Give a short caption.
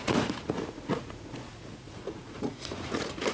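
A shoebox being handled as its translucent plastic lid is lifted off and the tissue paper inside rustles. It is a run of scattered rustles and light knocks.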